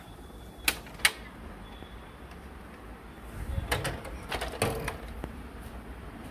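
Plastic parts of a Canon imageRUNNER Advance 6275 copier being handled: two sharp clicks about half a second in, then a burst of clattering knocks around three and a half to four and a half seconds in.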